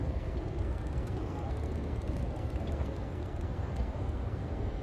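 Steady low rumble of a busy indoor public hall, with faint distant voices.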